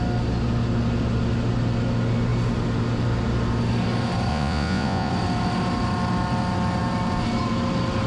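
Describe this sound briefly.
1990 Kaeser DS200 150-horsepower, 480-volt air-cooled rotary screw air compressor running, with a steady, loud electric hum and machine noise.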